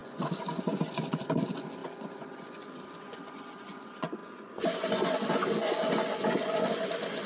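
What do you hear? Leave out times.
Microfiber cloth wiping and scrubbing a stainless steel sink, with a few soft knocks.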